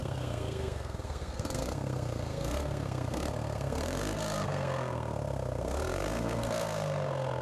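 Royal Enfield Classic 350 Reborn's single-cylinder engine running through a short Punjab aftermarket silencer with the catalytic converter left in, revved several times so the pitch rises and falls, most clearly in the second half. The note is deep and bassy but not very loud: a fairly normal sound with the cat can in place.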